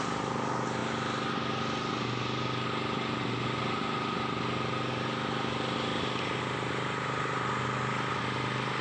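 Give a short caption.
A motor running steadily: a constant low hum with a fainter high whine, not changing in level.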